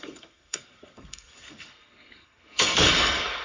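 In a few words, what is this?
door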